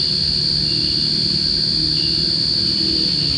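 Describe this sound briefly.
Night insects singing: a steady, high-pitched cricket drone with a fainter chirp repeating at a regular beat.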